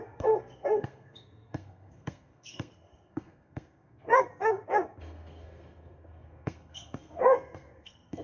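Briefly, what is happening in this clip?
A dog barking in short runs: a single bark.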